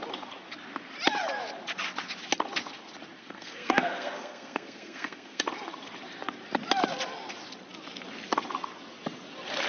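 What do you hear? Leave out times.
Tennis rally on clay.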